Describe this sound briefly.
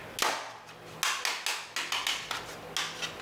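A run of sharp plastic clicks and snaps, about ten at irregular spacing, as a black plastic toy pistol is handled and its parts worked.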